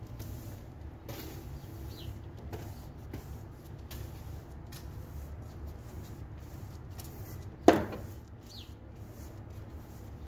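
Steady low background rumble with a single sharp bang about eight seconds in, like a door or cupboard shutting, and two faint short high chirps.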